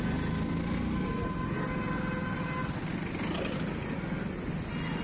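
Road traffic heard from a moving motorcycle: the bike's engine running under a steady mix of surrounding vehicle noise.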